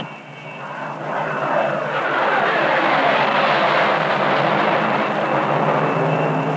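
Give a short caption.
Carrier jet aircraft passing low on the landing approach: a loud jet roar.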